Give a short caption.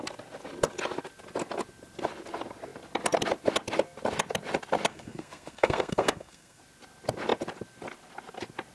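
Metal parts of a flush door handle mechanism clicking and knocking as the handle and its latch racks are fitted into the gear in a fiberglass aircraft door.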